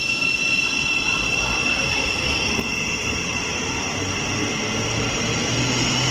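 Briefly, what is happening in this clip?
Thameslink Class 700 electric multiple unit moving along the platform.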